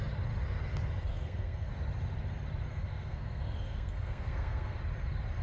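Steady low rumble, with a short faint falling chirp every two seconds or so.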